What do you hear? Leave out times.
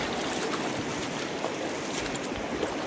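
Fast, shallow river running over stones: a steady rush of flowing water, with a few faint clicks.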